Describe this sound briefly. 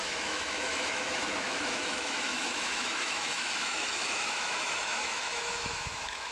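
EN57 electric multiple unit passing at speed.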